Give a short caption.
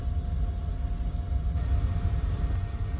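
Steady low rumble and hum inside a 285-series sleeper train compartment, with a faint steady tone over it for most of the time.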